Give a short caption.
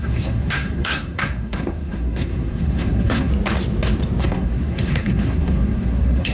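Tarot cards being handled and shuffled by hand.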